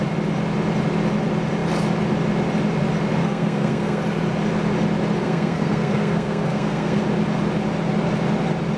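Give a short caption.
Sawmill engine running at a steady, unchanging speed with an even hum, the saw spinning free between cuts rather than under load.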